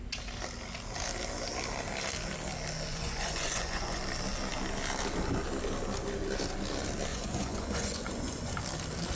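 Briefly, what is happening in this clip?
Märklin Z-scale V36 diesel model locomotive running on its test loop: the tiny electric motor and gear train whirring with a light mechanical rattle.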